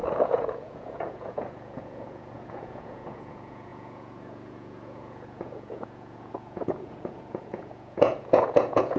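Paintball markers firing: scattered single pops through the quieter middle, then a fast string of shots a little over seven and a half seconds in.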